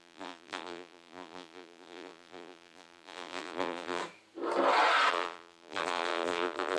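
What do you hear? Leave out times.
Hard plastic Beyblade stadium parts being handled and fitted together: scattered clicks and knocks.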